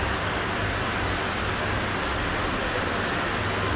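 Steady, even hiss with a faint low hum underneath: background noise with no distinct event.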